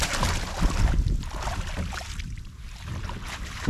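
Wind buffeting the microphone over water, with gear knocking against the plastic fishing kayak as the paddle and landing net are handled; a heavy thump near the end is the loudest sound.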